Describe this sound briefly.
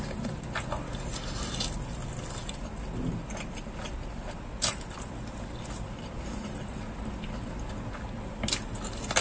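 Close-miked chewing and biting of a fried chicken leg piece.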